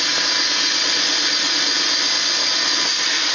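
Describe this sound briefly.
Band saw cutting a block of boxwood.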